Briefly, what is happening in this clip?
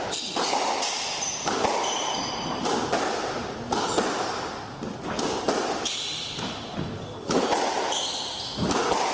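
Squash rally: the ball struck by rackets and hitting the court walls and floor in irregular sharp knocks, with short high squeaks of players' shoes on the wooden court floor.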